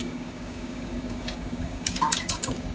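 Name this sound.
clicks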